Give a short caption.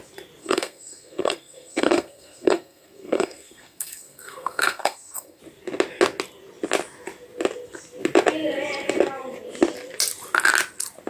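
Jeevan-brand slate pencil being chewed.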